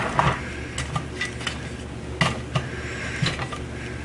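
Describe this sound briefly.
Light clicks and taps from a die-cast scale model paver being pushed along and set down on a tabletop by hand.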